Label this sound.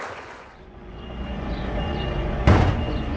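truck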